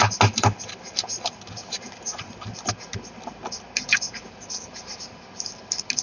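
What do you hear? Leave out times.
Small hand screwdriver driving screws back into an Asus VivoBook N580V's aluminium bottom cover.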